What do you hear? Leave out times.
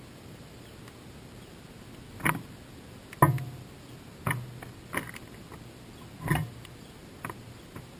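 House sparrows knocking and tapping on a seed-filled bird feeder close to the microphone as they land and peck: about a dozen irregular, dull knocks and clicks.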